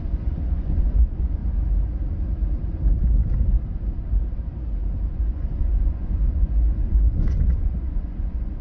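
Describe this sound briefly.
Steady low rumble of a car driving on a snow-covered road, heard from inside the vehicle.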